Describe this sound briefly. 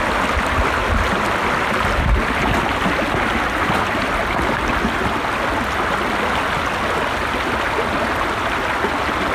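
Shallow creek running steadily over a bed of loose shale stones, a continuous rushing babble of water.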